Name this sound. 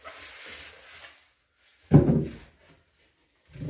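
rustling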